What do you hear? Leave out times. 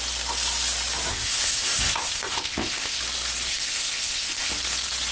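Blackened hogfish fillets sizzling in butter in a pan, a steady frying hiss.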